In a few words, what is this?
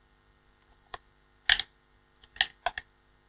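clicks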